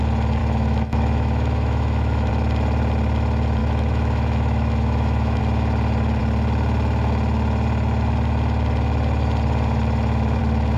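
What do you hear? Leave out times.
Engine and propeller of a DG505MB self-launching motorglider running steadily under power, a constant drone heard from inside the cockpit.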